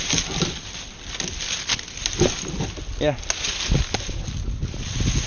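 Wind rumbling on a helmet-mounted camera microphone, with scattered small clicks and knocks from the climber moving among branches and gear, and a brief spoken "yeah" midway.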